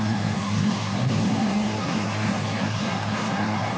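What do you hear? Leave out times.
Diesel tractor engine running steadily at a constant pitch.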